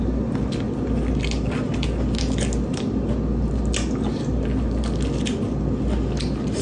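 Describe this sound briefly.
Close-miked seafood-boil eating sounds: scattered crisp clicks and wet crackles of shell-on shrimp being peeled by hand, with biting and chewing, over a steady low hum.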